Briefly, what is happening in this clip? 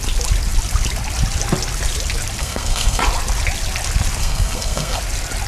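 Tennis ball struck by a Yonex VCORE Tour G racket in a groundstroke rally.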